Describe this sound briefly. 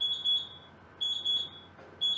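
Electric oven's timer alarm beeping.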